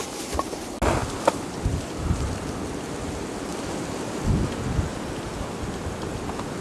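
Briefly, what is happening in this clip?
Wind rumbling on an outdoor microphone, in low gusts on a steady background of outdoor noise.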